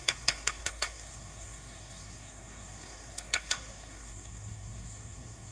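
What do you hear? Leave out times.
Steady high drone of insects.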